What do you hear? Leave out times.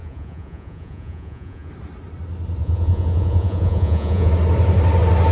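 Freight train rolling over a trestle bridge: a faint, distant rumble.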